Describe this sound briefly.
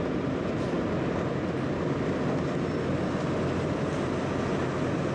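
Steady rumble of semi-truck diesel engines.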